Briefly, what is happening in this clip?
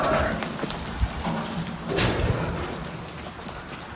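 A flock of ewes trotting through a barn alley, their hooves scuffling and knocking on the dirt floor.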